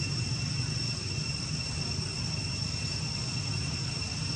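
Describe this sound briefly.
Steady outdoor background.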